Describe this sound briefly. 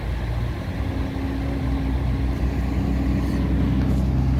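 Road traffic.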